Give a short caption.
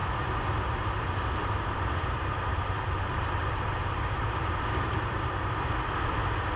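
Air Tractor 502XP crop duster's turboprop engine and propeller running steadily in low level flight, heard inside the cockpit as a loud, unbroken deep rumble under a higher hum.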